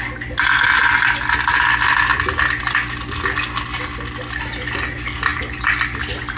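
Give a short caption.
Scented aroma beads poured and shaken out of a silicone mold into a cup.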